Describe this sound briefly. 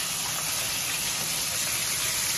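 Cassava vada balls deep-frying in a pan of hot oil: a steady bubbling sizzle.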